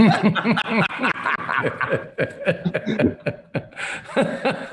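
Three men laughing together, a run of rapid pulsing laughs that carries through the whole stretch.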